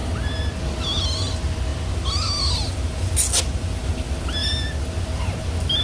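Young kittens mewing in short, high-pitched cries, about one every second or so, as they try to get out of their nest box. A sharp click sounds about halfway through, over a steady low hum.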